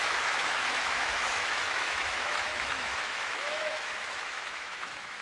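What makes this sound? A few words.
audience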